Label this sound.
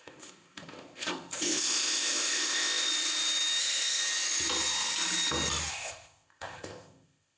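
drill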